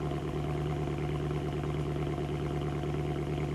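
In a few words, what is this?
car engine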